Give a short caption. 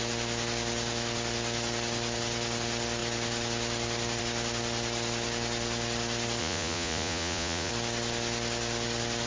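Steady electrical mains hum with an even layer of hiss, unchanging: the noise floor of the audio feed, with no other sound above it.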